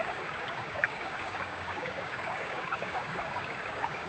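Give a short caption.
Shallow rocky stream flowing over stones below a small waterfall: a steady watery rush flecked with small bubbling splashes.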